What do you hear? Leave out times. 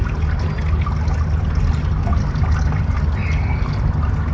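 Water trickling and splashing steadily into a garden pond.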